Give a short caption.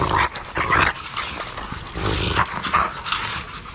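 Shepherd dogs and puppies play-fighting.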